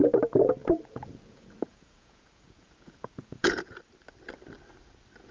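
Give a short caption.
Muffled underwater gurgling and bubbling as water rushes around a submerged camera mounted on a speargun, in irregular bursts with quieter gaps between them.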